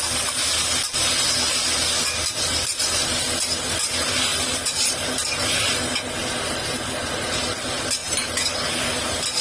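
Shallots sizzling in a wok as a spatula stirs and scrapes them through the sauce, with a few sharp knocks of the spatula against the pan.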